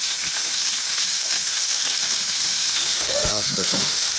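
Flour-dredged catfish fillets pan-frying in a skillet, sizzling steadily.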